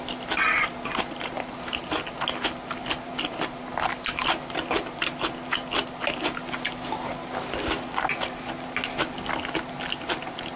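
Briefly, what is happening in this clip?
Close-miked wet chewing of mouthfuls of cream pasta.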